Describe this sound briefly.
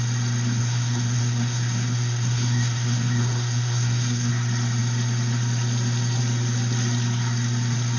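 Kitchen sink garbage disposal running, grinding sprout waste with a loud steady motor hum while tap water pours into the drain.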